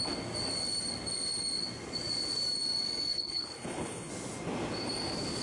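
Electric commuter train's steel wheels squealing on curved track as it runs through the station, a steady high squeal with brief breaks over the rumble of the cars. The squeal drops out briefly about four seconds in, then returns with the rumble of another train moving past.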